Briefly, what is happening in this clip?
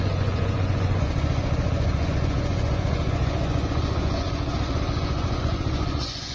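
Homemade engine-driven table circular saw running steadily while its blade rips a log lengthwise.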